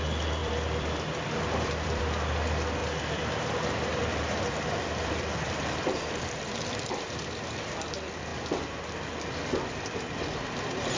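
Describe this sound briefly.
Running noise of a slow-moving Indian Railways passenger train heard from a coach doorway: a steady rumble and rail noise with a pulsing low hum.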